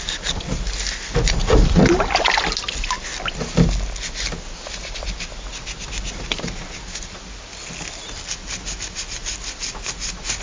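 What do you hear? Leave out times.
Camp dishes washed by hand in lake water from a canoe: water sloshing and trickling as a metal bowl is scrubbed with a wad of plant roots.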